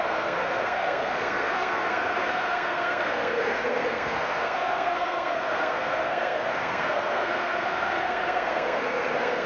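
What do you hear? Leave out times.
Football stadium crowd applauding steadily.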